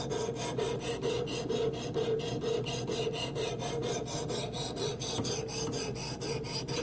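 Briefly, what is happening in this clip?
The abrasive of a Work Sharp Precision Adjust guided knife sharpener rasps back and forth along a steel knife edge in quick, even strokes. This is the first side of a new bevel being ground to raise a burr.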